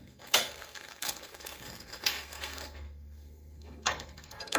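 Small plastic bag of copper ring terminals crinkling as a terminal is taken out, then a few sharp clicks as the terminal is fitted into the spring-loaded jaw of a hammer lug crimper.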